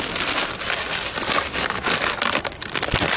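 Grain being shaken out of a crinkling feed bag and pattering onto dry leaves and needles. It is a dense crackle of small clicks that is loudest about three seconds in.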